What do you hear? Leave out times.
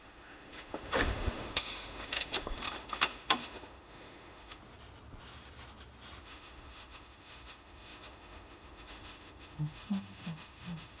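Hand wrench working the bolts of a Focus ST engine's balance shaft assembly.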